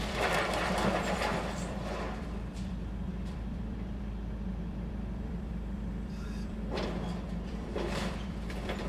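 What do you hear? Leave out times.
Hydraulic excavator demolishing a brick building: its diesel engine runs steadily throughout, with repeated bursts of crunching and clattering as the bucket breaks into the brick masonry and rubble falls.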